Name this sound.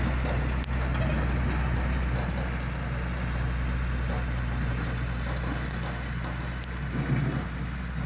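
truck engine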